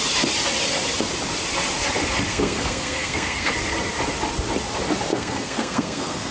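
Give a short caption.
Steam-hauled train heard from an open carriage window: steam hissing from the locomotive and the coaches rattling along the track.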